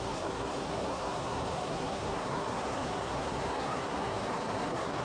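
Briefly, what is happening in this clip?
Steady rush of water from Gullfoss, a large two-tiered waterfall, falling into its gorge.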